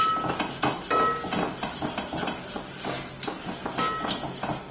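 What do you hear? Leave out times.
A spatula stirring and scraping thick masala paste around a nonstick pot, with a low sizzle of frying, kept moving so the masala doesn't burn.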